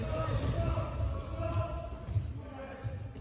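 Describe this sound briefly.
Basketball game in a sports hall: a basketball bouncing on the hard court floor in runs of dribbles, with players' voices calling out, echoing through the large hall.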